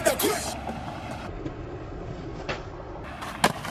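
Skateboard rolling on concrete, a steady low rolling noise, with two sharp clacks of the board, the second and louder one a little before the end.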